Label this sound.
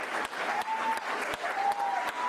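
audience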